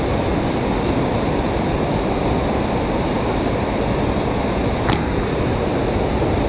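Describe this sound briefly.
Steady rushing of water pouring through a dam's open spillway gates and churning in the river below.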